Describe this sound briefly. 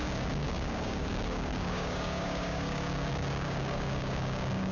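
Stock car's V8 engine running hard, heard on board over heavy wind and road noise.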